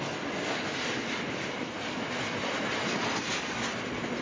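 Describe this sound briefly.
Freight wagons of a steel train rolling past at close range: steady wheel-on-rail noise with the clickety-clack of wheels over rail joints.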